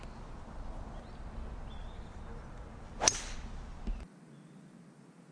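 A 5-wood striking a golf ball off the tee: one sharp crack a little over three seconds in.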